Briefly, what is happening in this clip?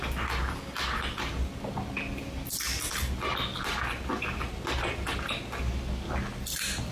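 Close-miked wet chewing and mouth smacks while eating sweet sticky rice from a spoon, a run of short, irregular clicks and squelches.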